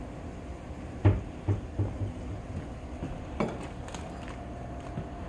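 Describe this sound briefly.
Kitchen sounds: a low steady hum and the faint sizzle of ground beef frying in a skillet.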